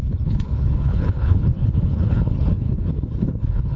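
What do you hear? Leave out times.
Dive boat's engine running steadily at low speed while manoeuvring, with wind rumbling on the microphone.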